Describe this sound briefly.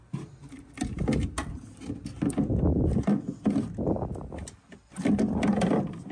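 Irregular handling noise: knocks, clicks, scrapes and rustling as the plastic inducer housing, sheet-metal panel and wiring of a furnace are worked by hand. It comes in several loud spells.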